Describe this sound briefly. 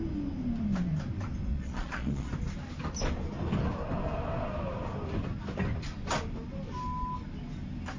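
Siemens Combino 13G tram slowing to a stop.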